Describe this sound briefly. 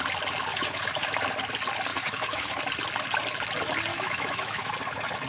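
Water trickling steadily, an even watery hiss with no breaks.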